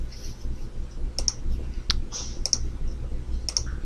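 Computer mouse button clicking: a few sharp clicks, mostly in close pairs, about a second apart, as on-screen buttons are clicked one after another.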